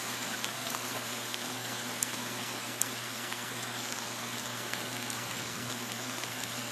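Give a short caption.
Steady rain falling on a garden, with many small raindrop ticks through it and a faint low hum underneath.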